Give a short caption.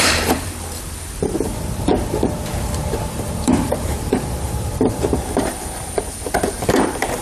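Aviation tin snips cutting thin plastic bumper fascia: a string of sharp snaps at irregular intervals, each one a bite of the blades through the plastic.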